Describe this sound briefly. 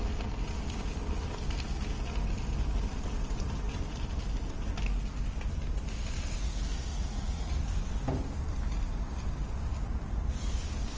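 Raw tuna loin sizzling on a wire rack held over the open flame of a portable butane stove, the fish's oil hissing as its surface is seared for tataki.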